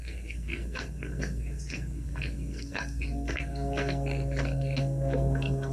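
Close-miked chewing: a person eating, with a quick, irregular run of wet mouth clicks and smacks. A soft, steady low tone comes in about halfway through.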